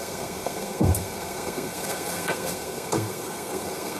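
A resistor's thin wire lead being snipped short: three small, sharp clicks about one, two and a half, and three seconds in, over quiet room tone.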